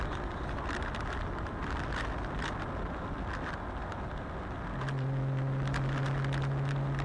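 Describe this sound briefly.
Loud wind rushing over a microphone on the bonnet of a moving car.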